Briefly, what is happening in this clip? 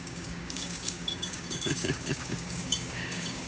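Light, scattered metallic clinks and ticks over a steady low hum.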